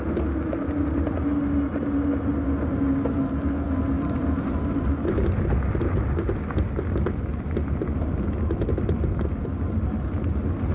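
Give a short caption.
Wind buffeting the microphone of a camera riding on a moving bicycle, a steady heavy rumble throughout.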